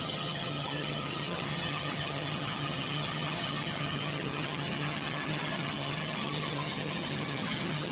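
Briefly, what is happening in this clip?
Gas stove burner flame running steadily under a metal pot, a low even rumble, with a few faint taps as raw chicken pieces are dropped into the pot.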